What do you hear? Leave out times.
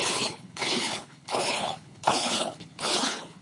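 Milk squirting from a hand-milked udder into a galvanized metal bucket already full of froth.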